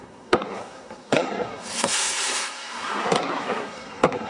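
Fireworks going off: about five sharp bangs spread across a few seconds, with a hissing rush of sparks about two seconds in.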